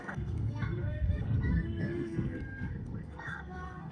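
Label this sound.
baseball bat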